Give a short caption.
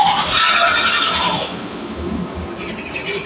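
Teeth being brushed with a toothbrush, a faint scrubbing that comes and goes.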